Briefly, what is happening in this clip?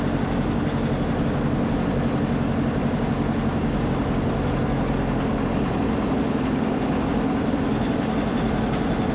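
Farm tractor engine running steadily at a constant pace while towing a hay rake through the windrows.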